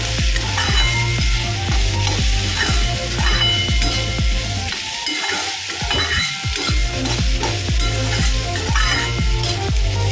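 A flat metal spatula scrapes and turns raw banana pieces in a metal kadai, with repeated scraping strokes over a steady sizzle of frying in oil.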